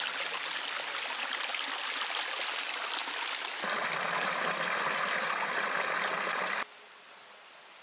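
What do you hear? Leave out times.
Shallow rocky stream running over stones.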